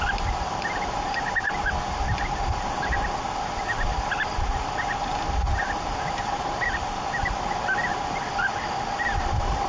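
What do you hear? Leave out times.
European bee-eaters calling: many short calls, scattered singly and in quick clusters throughout, over a steady tone-like drone, with a few brief low bumps.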